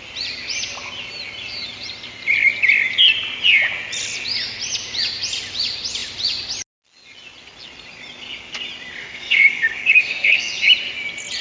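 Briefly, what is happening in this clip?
Small birds chirping and twittering in repeated bursts over faint background noise.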